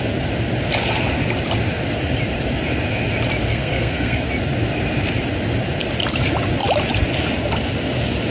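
Steady wind rumble on the microphone beside open water, with a few brief sharp sounds, the loudest about six and a half seconds in.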